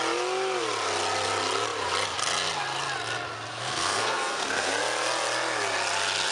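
Off-road race buggy's engine revving hard as it climbs a steep dirt track, its pitch swinging up and down several times as the throttle is worked.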